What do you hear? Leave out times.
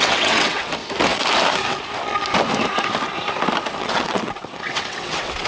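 Irregular crunching and scraping in snow.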